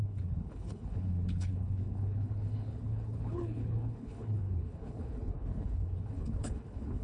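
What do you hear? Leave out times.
Corvette C7 Stingray's 6.2-litre V8 heard from inside the cabin while driving.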